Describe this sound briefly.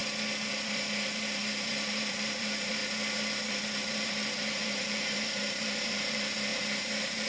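Wood lathe running steadily: an even motor hum with a high whine over it, unchanging throughout, with no sound of a tool cutting.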